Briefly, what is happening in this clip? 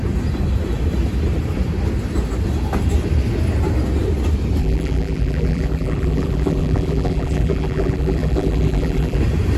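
Freight cars of a long mixed manifest train rolling past: a steady, low-pitched noise of steel wheels running on the rails.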